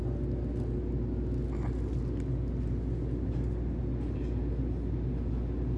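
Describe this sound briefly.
Steady low rumble and hum of an electric multiple-unit commuter train, heard from inside its passenger cabin.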